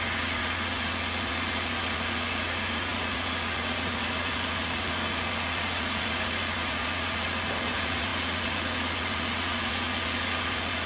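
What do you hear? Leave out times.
1994 Ingersoll-Rand T3W drill rig's engine running steadily.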